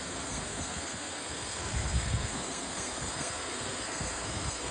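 Aber Falls waterfall rushing close by: a steady hiss of falling water, with a brief low rumble about one and a half seconds in.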